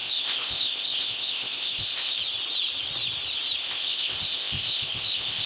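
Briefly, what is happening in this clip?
A shed full of day-old chicks peeping continuously, hundreds of high cheeps overlapping into one steady, dense chorus.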